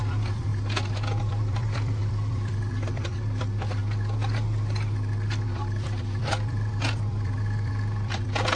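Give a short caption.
Mini excavator's diesel engine running steadily while it digs a trench, with scattered knocks and scrapes from the bucket and arm working in soil.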